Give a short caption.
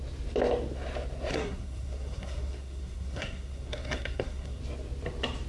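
Scattered clicks, knocks and rubbing of a plastic air cleaner cover and its filter being handled and fitted onto a small Briggs & Stratton engine, over a steady low hum.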